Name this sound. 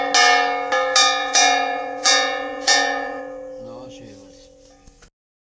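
hand bell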